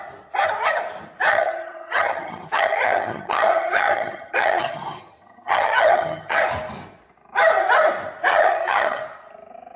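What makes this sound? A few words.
dog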